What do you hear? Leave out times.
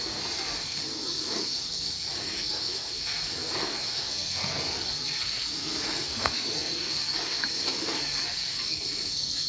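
A steady high insect chorus drones throughout, with irregular splashing and sloshing of water as an elephant calf struggles against the bank of a water hole and adult elephants' trunks stir the shallows.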